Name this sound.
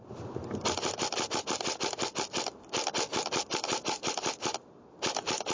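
airsoft gun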